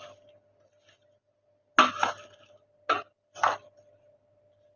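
Raw mango pieces being stirred in a stainless steel bowl, giving a few sharp clinks and knocks against the steel, the loudest about two seconds in. A faint steady hum runs underneath.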